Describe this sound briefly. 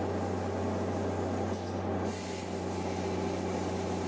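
Hand-held plasma cutter cutting through the welds of rusted steel hull plate: a loud, steady hiss and buzz over a low hum.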